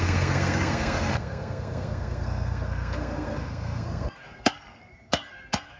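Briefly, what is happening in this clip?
Diesel tractor engine running steadily while its trolley tips a load of sand.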